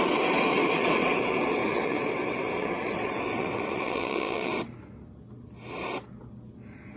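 Static hiss of white noise from the built-in TV of a GE Road Show boombox, tuned with no broadcast signal. It cuts off about four and a half seconds in, then comes back in two short bursts.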